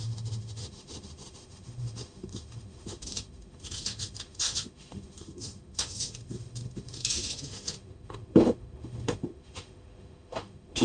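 Dry seasoning shaken from a Mrs. Dash shaker onto fish steaks on aluminium foil, in a few short rattling bursts, followed by several separate sharp clicks and taps.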